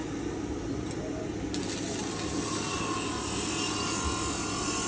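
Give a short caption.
Workshop machinery running steadily.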